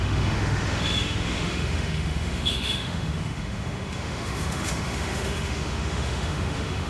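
Steady low rumble of a road vehicle in motion amid traffic, with a few brief high chirps about a half and two and a half seconds in.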